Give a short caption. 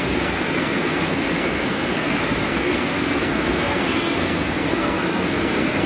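Heavy rain pouring down, a loud steady rushing hiss.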